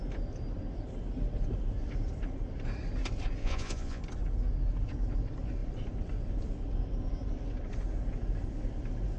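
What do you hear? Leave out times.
Car driving along a dirt track, heard from inside the cabin: a steady low engine and tyre rumble with a few brief clicks and knocks.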